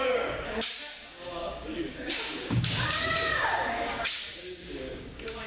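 Kendo practice: several sharp cracks of bamboo shinai striking armour, mixed with drawn-out kiai shouts from the practitioners, echoing around a large gymnasium.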